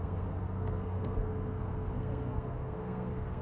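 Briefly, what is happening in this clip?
A steady low hum runs throughout.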